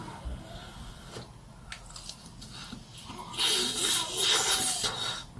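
A man biting into and chewing a hot battered cauliflower wing, with soft mouth noises. About three and a half seconds in comes a louder stretch of breathy huffing through the mouth, lasting a second and a half, as the food is too hot.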